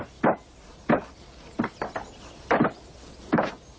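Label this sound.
hammer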